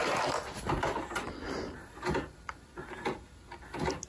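A VCR's tape mechanism threading and starting a VHS cassette: faint irregular mechanical clicks and short whirring swishes.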